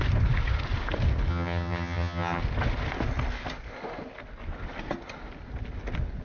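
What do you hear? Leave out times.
Mountain bike riding down a rocky dirt trail: tyres rolling over dirt and rock, with frequent sharp clicks and rattles from the bike over the bumps. Wind buffets the camera microphone in gusts, as a low rumble that rises and falls.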